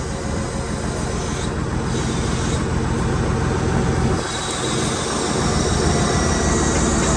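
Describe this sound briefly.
Recovery truck's diesel engine running under load to power its crane and winch as they lift a stuck excavator.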